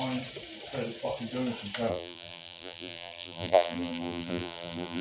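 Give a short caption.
Kipper fish fillets sizzling as they cook, a steady frying hiss.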